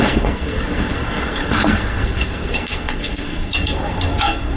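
Whole hides of soft nappa leather being lifted and turned over by hand: scattered short slaps and clicks as the skins flap and rustle.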